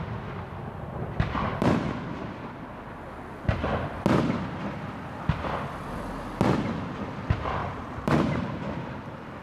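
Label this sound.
fireworks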